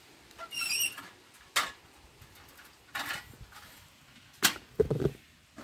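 Sparse light clicks, knocks and rustles of hand-picking grape bunches into a plastic bowl, with a short high squeak about half a second in.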